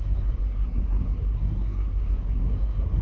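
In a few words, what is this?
ship engine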